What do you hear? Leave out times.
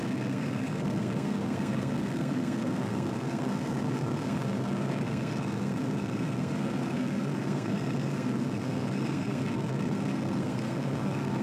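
Mi-8 helicopter's twin turboshaft engines and main rotor heard from inside the cabin during takeoff and climb.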